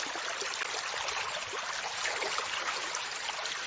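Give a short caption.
Shallow stream flowing over rocks, a steady babble and trickle of water that holds the same level throughout.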